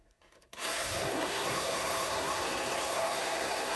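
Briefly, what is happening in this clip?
Battery-powered reciprocating saw (Sawzall) cutting through a wooden 2x4 stud with a steady, rapid buzz.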